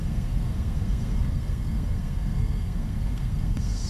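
Steady low rumbling noise drone, the eerie sound bed of a horror film's cursed videotape. Near the end, a brief high hiss rises over it.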